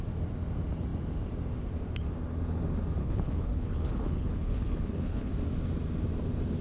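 Outboard motor of a small open skiff running steadily at speed, a low even hum under the rush of wind and water. A brief sharp click about two seconds in.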